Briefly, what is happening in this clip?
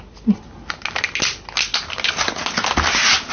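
Foil wrapper of a Kinder Joy egg crinkling and tearing as it is peeled off by hand.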